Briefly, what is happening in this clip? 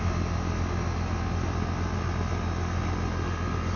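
Rheem RA14AY60 5-ton air-conditioner condensing unit running steadily up close, its compressor and condenser fan giving a constant low hum.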